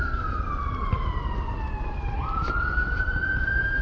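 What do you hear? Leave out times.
Emergency vehicle siren sounding a slow wail: each cycle rises quickly, holds.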